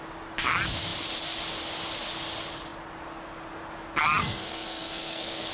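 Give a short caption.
Cola spraying out of a shaken can with a loud hiss, in two bursts.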